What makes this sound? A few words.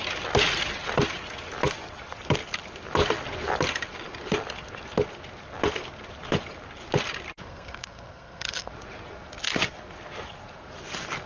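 knife splitting wood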